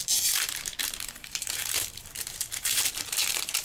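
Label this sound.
plastic wrapper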